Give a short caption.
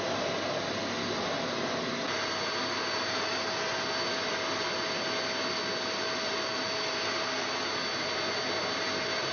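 Vacuum cleaner running steadily with a high whine as its hose nozzle is drawn over a cat's fur.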